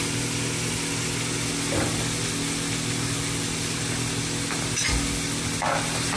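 Diced vegetables sizzling gently in a nonstick frying pan over a steady low hum. From about four and a half seconds in, a spatula stirs them, with a few short scrapes against the pan.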